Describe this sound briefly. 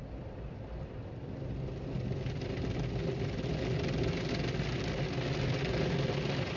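PDQ Tandem SurfLine automatic car wash spraying water and foam onto the car, heard from inside the cabin as a rushing drumming on the glass and body over a steady low hum.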